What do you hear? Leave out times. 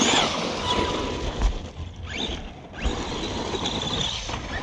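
Arrma Big Rock Crew Cab RC monster truck's brushless motor whining, the pitch sweeping up again and again as the throttle is pulled in short hits, over a steady low rumble of tyres and wind.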